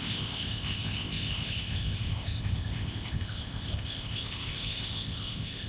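Steady outdoor background noise: a high hiss over a low rumble, with no distinct calls or knocks.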